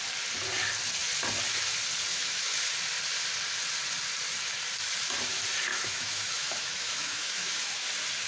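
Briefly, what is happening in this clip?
Diced potato and chopped chicken sizzling steadily in hot oil in a nonstick frying pan, being browned before the spices go in, with a few light scrapes and taps of a spatula as it is stirred.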